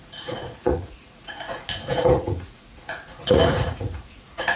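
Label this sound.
whisk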